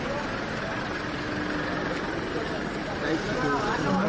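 Street traffic noise from cars and SUVs rolling slowly along a crowded street, with engines running. Voices from the crowd are mixed in, growing clearer near the end.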